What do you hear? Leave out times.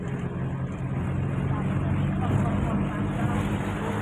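Engine and road noise of a large vehicle, heard from inside its cab while it drives.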